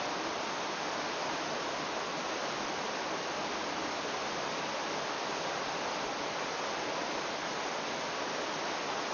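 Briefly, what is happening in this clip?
Fast-flowing river current rushing steadily, an even, unbroken wash of water noise.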